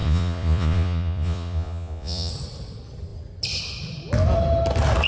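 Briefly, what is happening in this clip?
Basketball game noise on a hardwood gym floor: a ball bouncing in a series of sharp thuds.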